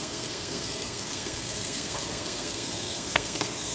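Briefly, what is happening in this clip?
Butter and oil sizzling in a frying pan, a steady hiss and crackle of food pan-frying, with one sharp tick late on.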